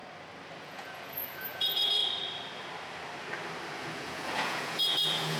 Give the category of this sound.
Soundscapes > Urban